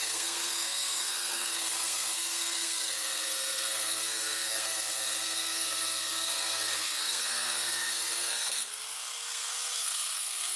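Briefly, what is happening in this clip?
A power tool cutting through a corrugated asbestos-cement (slate) sheet, its motor pitch wavering under load.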